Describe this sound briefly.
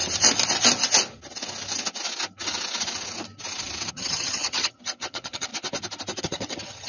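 Foam sponge rubbing and dabbing acrylic paint onto a foam model-plane wing.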